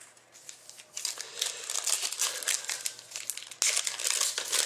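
Foil wrapper of a 2010-11 Zenith hockey card pack crinkling and tearing as it is handled and opened: dense crackling starts about a second in, with a sharper, louder burst near the four-second mark.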